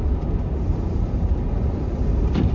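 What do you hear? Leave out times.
Steady low rumble of a car driving slowly on a snow-covered road in a blizzard, heard inside the cabin.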